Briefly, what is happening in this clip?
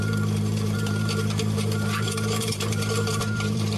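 Mini skid steer's engine running steadily while its hydraulic power rake attachment tills soil.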